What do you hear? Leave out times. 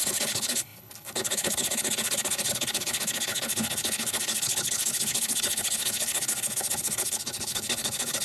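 Sandpaper rubbed by hand in quick back-and-forth strokes along a steel knife blade, sanding off rust.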